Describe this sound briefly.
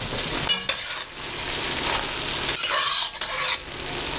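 A spoon stirring and tossing cooked rotini pasta and chicken in an enamelled pot, with irregular knocks and scrapes of the spoon against the pot over a steady hiss.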